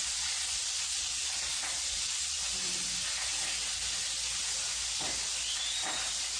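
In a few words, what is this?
spoon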